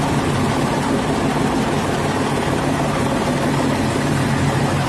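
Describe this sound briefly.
Electric-motor-driven chaff cutter running steadily as green fodder stalks are fed in and chopped: a constant rushing noise over a steady low hum.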